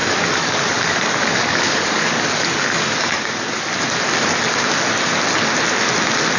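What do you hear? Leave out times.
Heavy rain pouring steadily, a dense, even hiss.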